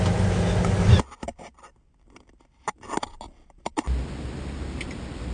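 Idling V8 of a 1968 Mustang heard from inside the cabin, a steady low hum that cuts off abruptly about a second in. Then near quiet with a few small clicks and handling knocks, until a quieter, lower steady hum comes back about four seconds in.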